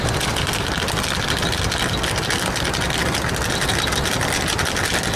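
Small plastic seasoning sachet crinkling and crackling as it is torn open and squeezed out over a bowl, with a low steady rumble underneath.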